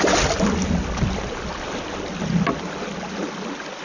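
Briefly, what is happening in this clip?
Shallow swift water rippling over rocks around a canoe, a steady rushing.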